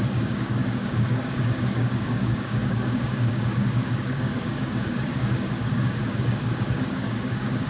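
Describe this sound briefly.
Steady low hum with a faint even hiss: constant background room noise, with no distinct events.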